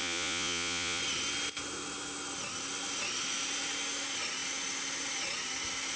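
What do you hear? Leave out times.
Ryobi cordless drill boring a hole through a 4x6 wooden post.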